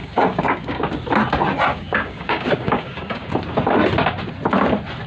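Goat hooves and sandaled feet knocking and scuffing on the planks of a wooden platform as the goat is led into position, an irregular run of short knocks.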